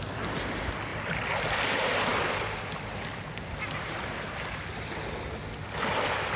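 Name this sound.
waves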